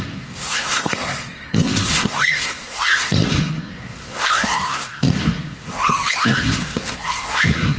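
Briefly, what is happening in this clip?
Small consumer fireworks (F2 and T1 class) going off.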